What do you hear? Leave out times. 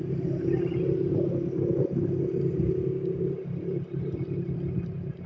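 Honda 125 cc single-cylinder four-stroke motorcycle engine running steadily at cruising speed, with wind buffeting the microphone.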